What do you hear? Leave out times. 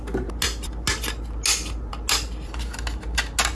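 Irregular sharp clicks and light taps of hard plastic being handled: the styrene body shell of a Hasegawa 1/24 BMW 2002 ti kit turned over in the hands above the parts box.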